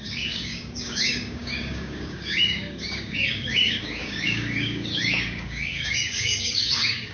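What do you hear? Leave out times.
A flock of cockatiels chirping and calling, many short, overlapping calls with no break.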